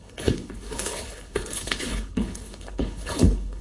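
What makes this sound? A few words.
slime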